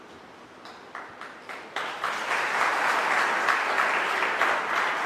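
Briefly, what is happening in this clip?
Audience applauding.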